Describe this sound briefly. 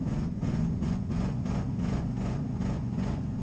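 Pure stock dirt-track race car's engine running at low revs, heard from inside the cockpit, with a steady, evenly repeating lumpy pulse.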